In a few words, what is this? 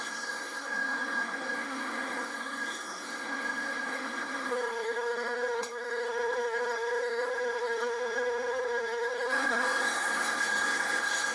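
table saw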